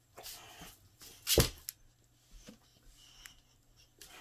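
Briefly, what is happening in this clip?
Boxer dogs scuffling after a laser dot on a rug and wooden floor: scattered soft paw thumps and scrapes.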